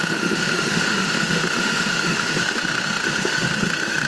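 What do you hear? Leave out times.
Electric drill driving a homemade apple scratter, its motor whining steadily under load while the rotor grinds apples into pulp.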